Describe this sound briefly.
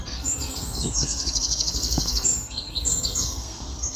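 Outdoor birdsong.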